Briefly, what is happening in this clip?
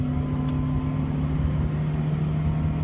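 Opel Manta 2.0 GSi four-cylinder engine under hard acceleration, heard from inside the cabin.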